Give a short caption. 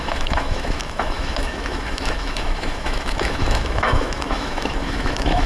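Buffalo Charger bicycle rattling over a rough dirt track, with irregular clicks and knocks from the frame and handlebars over a low wind rumble on the chest-mounted microphone.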